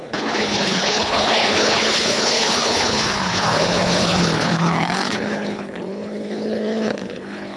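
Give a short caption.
Rally cars at speed on a dirt stage: engines rev up and down through gear changes as each car approaches and passes, over a hiss of tyres and gravel. The sound breaks off abruptly several times between passes.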